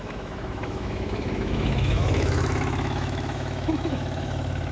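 A three-wheeled auto-rickshaw's small engine running as it comes up from behind and passes, loudest about two seconds in and then fading as it pulls away. A short squeak sounds about four seconds in.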